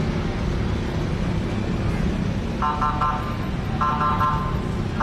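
City road traffic: motorcycles and cars passing steadily. In the second half a pitched beep sounds three times, evenly spaced about a second apart.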